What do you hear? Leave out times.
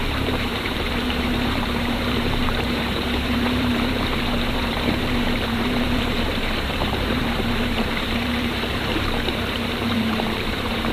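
Boat outboard motor running steadily under a wash of water and air noise.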